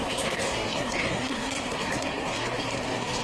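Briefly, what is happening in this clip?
Hot oil sizzling steadily with scattered small pops and crackles as saheena fries.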